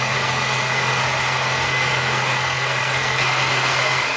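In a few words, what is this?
jigsaw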